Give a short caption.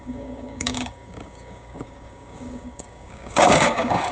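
Old Airfix plastic kit sprues clicking and clattering against each other as they are handled and sorted through.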